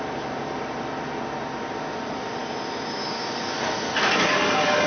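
A 1998 Hitachi Seiki HT23J CNC lathe running a program, with a steady hum and faint whine. About four seconds in, a louder, rough machining noise lasts about a second as the turret comes in toward the chuck.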